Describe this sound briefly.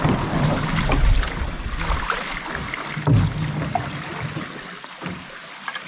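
Canoes being paddled on a slow, narrow river: irregular paddle strokes and splashes, with knocks of paddles against the hulls.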